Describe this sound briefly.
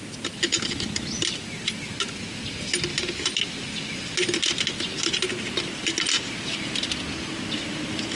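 Small sharp metal and plastic clicks as a halogen headlight bulb and its wire retaining spring are handled and seated in a Honda Super Cub's headlight housing.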